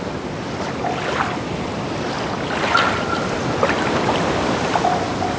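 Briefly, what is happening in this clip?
Steady rubbing hiss of a cloth wiping flux and solder residue off a BGA chip's pads, with a few short squeaks and faint clicks.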